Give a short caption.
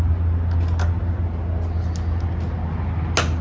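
Scattered light metallic clicks and taps from hand tool work on a motorcycle battery's terminal bolts.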